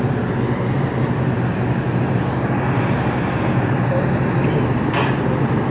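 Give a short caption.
Steady low drone of a cruise ship's engines running as the vessel is under way.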